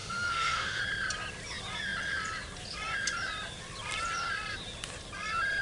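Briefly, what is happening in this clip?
Birds calling.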